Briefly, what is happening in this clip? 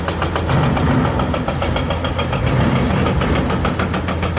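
Excavator-mounted hydraulic breaker hammering rock in fast, even strokes, over the running diesel engines of several excavators, including a Hitachi 470LC digging.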